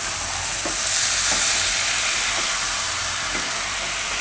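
Dahi poha with yogurt and vegetables sizzling in a nonstick wok as it is stirred with a slotted wooden spatula, a steady hiss with a few light taps and scrapes of the spatula against the pan.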